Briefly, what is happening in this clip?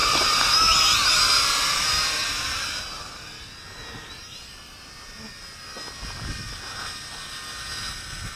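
Small quadcopter drone (WLToys V686G) with its electric motors and propellers whining, the pitch rising and falling as the throttle changes.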